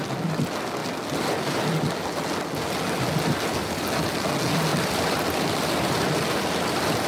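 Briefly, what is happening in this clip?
Steady heavy rush of wind-driven squall rain and wind.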